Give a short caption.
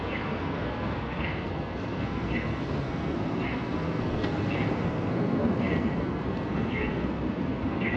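Steady city street traffic and construction-site noise.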